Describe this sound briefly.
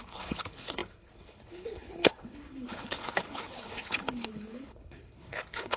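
Rustles and clicks of plastic baby-food squeeze pouches being handled on a shop shelf.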